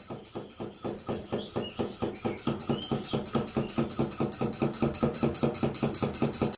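Small brass model Recordon electromagnetic motor running on batteries: its electromagnet armature and contact breaker click in a fast, even beat as the flywheel turns, growing a little louder before stopping abruptly near the end.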